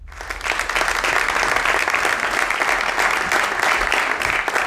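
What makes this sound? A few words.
applause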